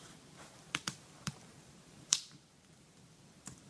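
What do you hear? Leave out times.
Campfire of split wood crackling and popping.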